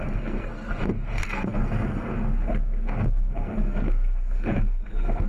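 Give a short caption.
Water rushing and splashing against the hull of a small sailboat under way through chop, with steady wind buffeting on the microphone and frequent short knocks as the boat slaps into waves.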